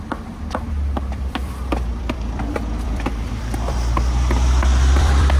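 Footsteps of a person walking on a hard path, about two steps a second, over the low rumble of a vehicle engine that grows louder toward the end.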